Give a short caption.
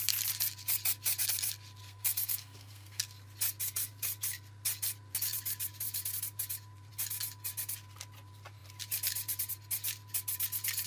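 Aerosol spray-paint can hissing in many short, rapid spurts as it paints a plastic headlight reflector and shroud, over a steady low hum.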